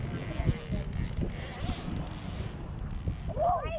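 Wind buffeting the microphone over a steady hiss, then a short high-pitched wavering shout from a person near the end.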